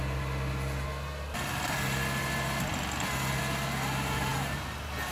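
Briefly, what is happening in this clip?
Tracked rice combine harvester's engine running without a break as the machine works through deep mud, its note shifting a few times.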